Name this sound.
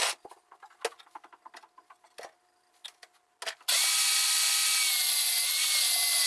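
band saw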